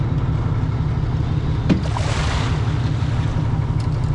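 Fishing boat's engine running with a steady low rumble. A brief hiss rises and falls a little over one and a half seconds in.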